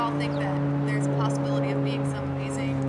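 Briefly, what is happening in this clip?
A motor vehicle's engine running nearby, a steady low hum that slowly drops in pitch, with indistinct voices in the background.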